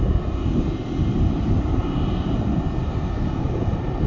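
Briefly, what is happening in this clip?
Jet engine noise from a McDonnell Douglas MD-88's rear-mounted Pratt & Whitney JT8D turbofans: a steady rumble with high whining tones.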